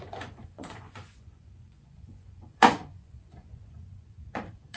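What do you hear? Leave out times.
A series of light knocks and clicks.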